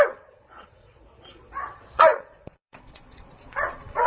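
A dog barking in short, sharp barks, about five or six in all, the loudest just after the start and about two seconds in.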